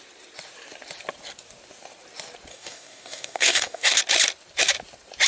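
Airsoft rifle firing six single shots in quick, uneven succession over about two and a half seconds, starting just past halfway through.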